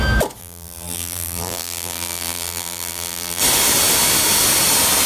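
Pneumatic air ratchet spinning steadily, with a hiss of air and a thin whine, as it runs out a bolt holding the accessory bracket to the LS3 engine. It starts a little under two seconds in, after a short lull.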